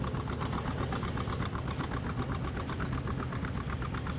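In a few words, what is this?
tractor engine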